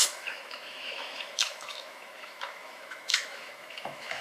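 A person slurping in a mouthful of saucy spaghetti noodles at the start, then chewing with soft wet mouth clicks and smacks, one louder smack a little past three seconds in.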